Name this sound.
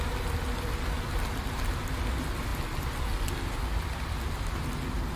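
noise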